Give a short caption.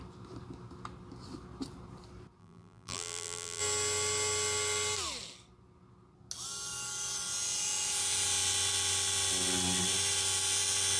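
Sharp clicks as a sanding drum bit is fitted and tightened into the chuck of a small handheld rotary sander.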